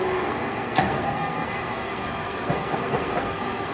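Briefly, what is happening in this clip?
Large Poreba engine lathe running under power, its geared headstock and big four-jaw chuck turning with a steady mechanical hum and gear whine.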